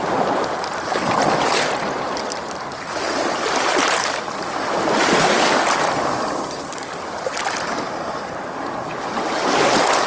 Partida la Olla, Altea, Alicante, Espagne - Altea - Province d'Alicante - Espagne Plage de Olla
Altea - Province d'Alicante - Espagne
Plage de Olla
Ambiance - vagues sur les galets
ZOOM F3 + AKG C451B